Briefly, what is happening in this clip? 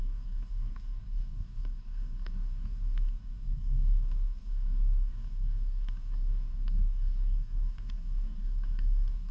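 Boat's outboard motor idling: a steady low rumble with a few faint ticks.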